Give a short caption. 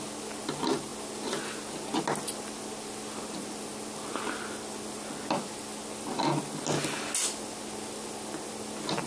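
Small steel construction-kit robot, made of bolted metal strips, clicking and tapping as it is handled and set on a table to stand up. The light clicks and knocks are irregular, about a dozen in all.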